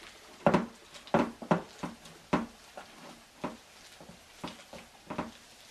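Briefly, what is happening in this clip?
Hands squeezing and mixing wet tortilla dough in a stainless steel bowl.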